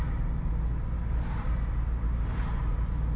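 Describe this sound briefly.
Steady road and engine rumble inside a Citroën's cabin, with other cars swishing past a few times.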